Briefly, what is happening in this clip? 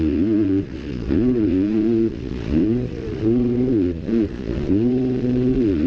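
Motocross bike engine racing flat out, revving up hard and dropping off again and again as the rider shifts and shuts the throttle for corners and jumps.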